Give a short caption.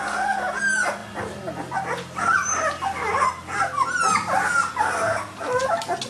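Litter of two-and-a-half-week-old Labradoodle puppies whimpering and squealing, many short high whines overlapping without a break.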